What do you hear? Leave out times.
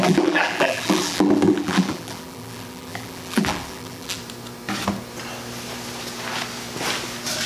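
A plastic tub holding drained engine coolant being handled and shifted on the floor: scattered knocks, scrapes and sloshing liquid.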